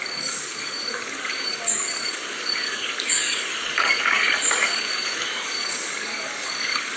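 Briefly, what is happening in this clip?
Forest night ambience.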